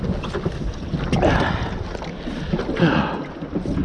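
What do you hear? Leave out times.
Wind buffeting the microphone and water slopping against the hull of a small open boat drifting at sea, with a few light knocks.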